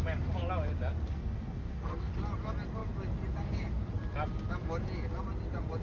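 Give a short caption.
Steady low rumble of a van's engine and road noise heard from inside the cabin.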